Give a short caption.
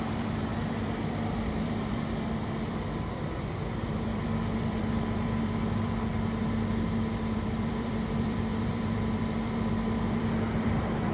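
Pierce Quantum fire engine running steadily to drive its fire pump.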